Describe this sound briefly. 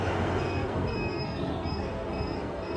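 Automatic AC refrigerant recovery and recharging machine beeping in a rapid series of short, evenly spaced high pips while it is being programmed, over a steady mechanical running noise.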